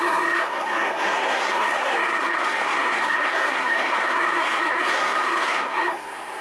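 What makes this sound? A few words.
juicer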